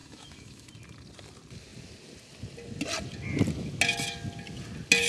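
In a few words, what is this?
ladle and pot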